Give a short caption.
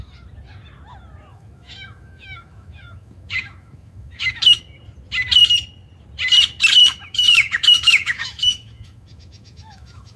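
Grey francolin calling: fast runs of sharp, high notes.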